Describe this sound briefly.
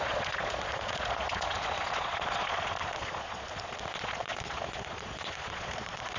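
Egg frying in a cast iron pan over a campfire.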